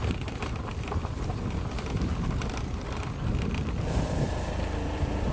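Motor scooter running while riding along a dirt track, with wind rumbling on the microphone. The sound shifts about four seconds in.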